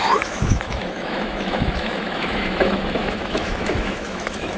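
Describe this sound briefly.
Mountain bike rolling over a gravel forest track: tyres crunching and the bike rattling and knocking over bumps.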